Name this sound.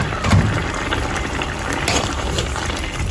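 stirring pot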